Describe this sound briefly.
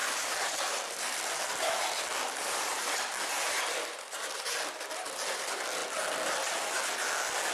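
Latex modelling balloons (260 and 160 size) squeaking and creaking continuously as they are twisted, rubbed and pushed into one another by hand, a dense crackly rubbing with no letup.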